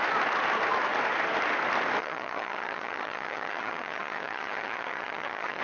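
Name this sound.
applause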